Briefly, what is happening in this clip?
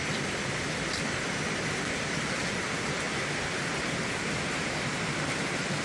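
Steady, hissing outdoor forest background with a few sharp snaps or clicks, likely twigs and footsteps.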